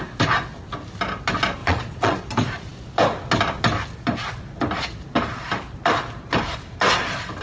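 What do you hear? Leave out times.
Plastic spatula scraping and tapping against a skillet as eggs are stirred and scrambled in bacon grease.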